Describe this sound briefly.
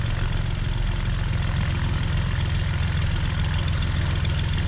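Cessna 182's piston engine and propeller running steadily at low taxi power as the plane is marshalled on the ramp: a constant deep hum.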